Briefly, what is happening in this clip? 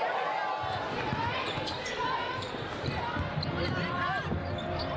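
Live basketball game sound in a gym: the ball bouncing on the court, sneakers squeaking in short chirps, and players' and spectators' voices throughout.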